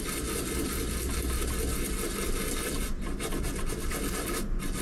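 A small brush scrubbing liquid-damage residue off a wet laptop motherboard, a steady scratchy rubbing.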